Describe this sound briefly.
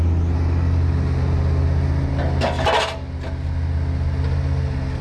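Yanmar VIO20-4 mini excavator's diesel engine running while the boom, arm and swing are worked.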